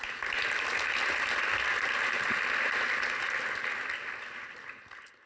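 Audience applauding, many hands clapping at once. It swells just after the start, fades toward the end and then cuts off abruptly.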